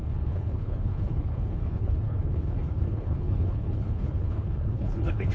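Steady low rumble inside a semi truck's cab at highway speed: engine drone and tyre and road noise, with no change in pitch.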